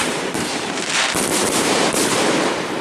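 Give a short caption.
A 49-shot, 30 mm firework cake (Blue Box TXB896) firing in quick succession: a dense run of launch thumps and crackling bursts.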